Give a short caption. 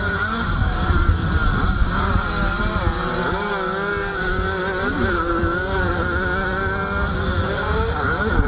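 Jawa 50 special motocross bike's small two-stroke engine, heard on board, revving up and down all the way as it is ridden around a dirt track.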